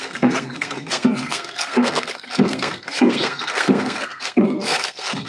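A litter of Mudhol hound puppies suckling at their mother: a regular run of soft, short suckling and snuffling sounds, about three every two seconds.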